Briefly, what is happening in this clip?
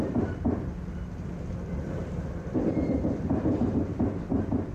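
Passenger coach wheels clattering over rail joints and yard points, heard from inside the KiSaHa 34 trailer coach.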